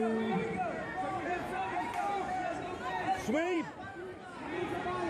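Crowd chatter: many voices talking and calling out at once, with a steady pitched tone that stops about half a second in.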